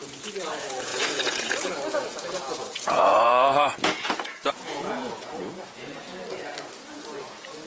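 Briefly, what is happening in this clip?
Background voices in a busy restaurant, talking indistinctly throughout.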